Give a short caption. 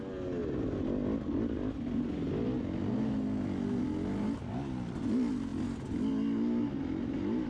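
Dirt bike engine revving up and down over and over as it is ridden on a trail, its pitch rising and falling with the throttle.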